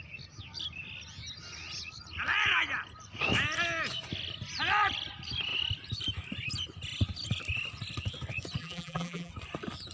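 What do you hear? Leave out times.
Birds chirping throughout.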